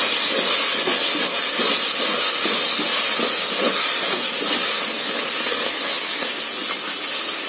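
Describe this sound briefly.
Onion-tomato masala sizzling in hot ghee and oil in a pressure cooker, a steady frying hiss.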